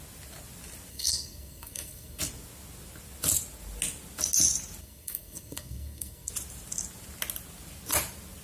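Clear glitter slime being pressed and squeezed by hand, giving scattered sharp clicks and small pops. The three loudest come about half a second in, near the middle, and about seven and a half seconds in.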